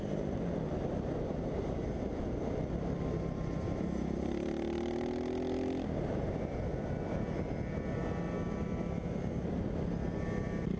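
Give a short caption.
Dirt bike engine under the rider accelerating through the gears.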